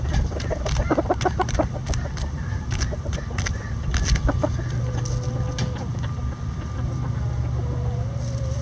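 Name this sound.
chickens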